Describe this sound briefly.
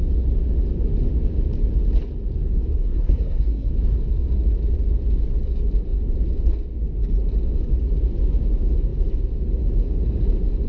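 Airbus A319 cabin noise heard from a window seat: a steady low rumble of the engines and airflow.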